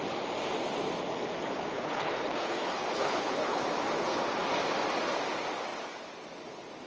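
Ocean surf: waves breaking and washing in a steady rushing noise, swelling in the middle and easing back quieter about six seconds in.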